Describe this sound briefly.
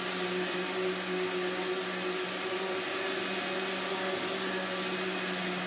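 A wet/dry shop vacuum running steadily, its motor making an even hum and whoosh of air.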